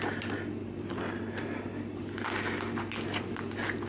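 Clear crystal slime with beads being stretched and squished by hand, giving faint crunching and crackling with small scattered clicks, busiest from about two and a half seconds in.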